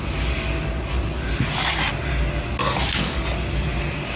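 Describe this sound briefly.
Metal bench scraper scraping across a granite countertop and cutting through a flour-and-water dough mix. It gives a few sharp knocks.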